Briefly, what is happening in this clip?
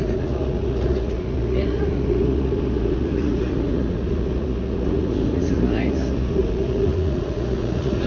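Engine and road rumble heard from inside a moving vehicle, steady throughout.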